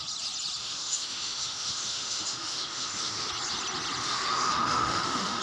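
A flock of small birds chirping and chattering in the trees: a dense, continuous chorus of shrill calls, with a lower, steadier call swelling about four and a half seconds in.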